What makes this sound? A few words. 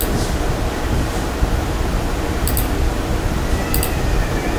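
computer mouse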